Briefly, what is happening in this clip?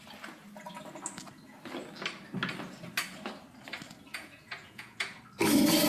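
Two Crane toilets flushed one after the other.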